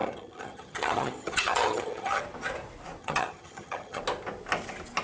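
Nvidia Quadro graphics card being fitted into a PCI Express slot in a desktop PC case: irregular clicks, knocks and scraping as the card's edge and metal bracket are worked into place.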